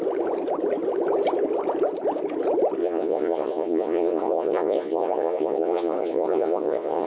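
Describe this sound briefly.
Air bubbles streaming up through aquarium water: a dense, steady bubbling of many small bubbles, with no breaks.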